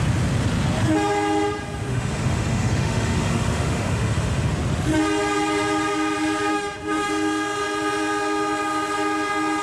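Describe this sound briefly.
CC201 diesel-electric locomotive sounding its horn.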